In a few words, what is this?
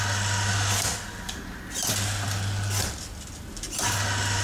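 motorized blinds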